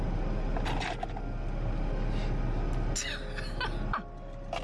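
A woman laughing inside a car about three seconds in, over the steady hum of the car.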